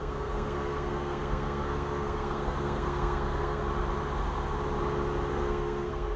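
Cessna 172R's four-cylinder Lycoming engine and propeller running steadily in flight, heard inside the cabin as a constant drone with a rushing hiss.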